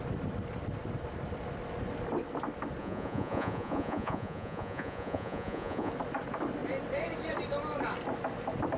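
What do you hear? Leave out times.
Trawler's engine running steadily under men's voices calling out as the trawl net is handled on deck.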